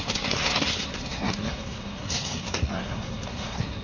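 Light rustling and scattered soft taps as a plastic-wrapped, rolled diamond-painting canvas kit is handled and set on a wooden table.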